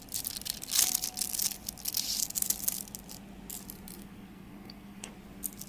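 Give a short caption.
Thin hologram hot-stamping foil crinkling and tearing as it is peeled and pulled away from metal jigs by hand.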